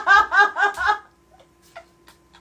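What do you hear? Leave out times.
Women laughing hard.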